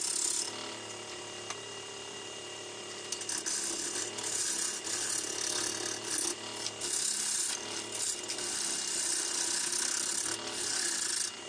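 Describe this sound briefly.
Gouge cutting the outside of a large spinning jacaranda bowl blank on a wood lathe.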